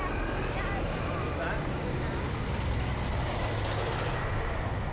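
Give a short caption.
City street ambience.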